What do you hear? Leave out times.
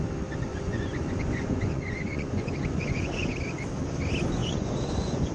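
Kymco Agility City 50 scooter's small four-stroke single-cylinder engine running at low speed, its pitch rising and falling.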